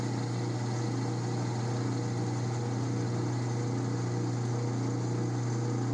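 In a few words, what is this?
lathe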